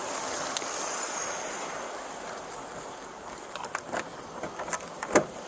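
A steady rushing noise, then from about four seconds in a few sharp clicks and knocks as a patrol car's door is unlatched and swung open.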